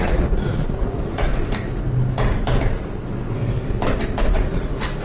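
Mitsubishi elevator car-panel pushbuttons clicking as they are pressed, several sharp clicks at uneven intervals in the small steel car.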